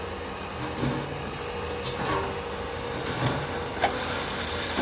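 Caterpillar 323E tracked excavator's diesel engine running steadily, with a handful of short knocks and clatter as the bucket works the stony track ballast; the two sharpest knocks come a little past halfway.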